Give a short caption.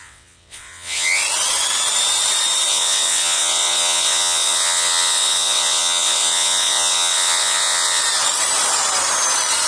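Electric hand drill spinning a red abrasive wheel against the rusty inner face of a motorcycle spoke rim, grinding off rust.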